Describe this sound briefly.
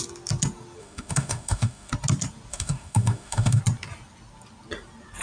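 Typing on a computer keyboard in quick runs of key clicks, with a few single clicks in the pause between the runs.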